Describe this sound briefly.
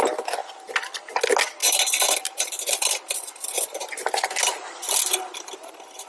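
Metal clinking, tapping and scraping as the drum sander's steel stand is bolted together by hand: bolts, nuts and washers rattling and the steel legs and cross-braces knocking against each other.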